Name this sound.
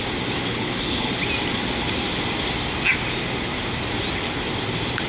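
insects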